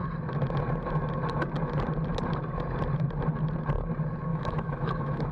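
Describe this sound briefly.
Fat bike riding over packed snow, heard through a camera mounted on the bike: a steady low drone of the wide tyres rolling, with constant small clicks and rattles.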